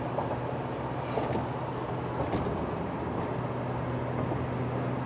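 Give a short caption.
Road noise inside a moving car: a steady drone of tyres and engine with a low hum, and a few faint ticks.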